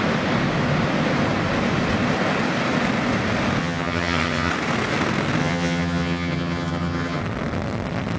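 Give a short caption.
Long March-2D rocket's first-stage engines at liftoff and during the climb.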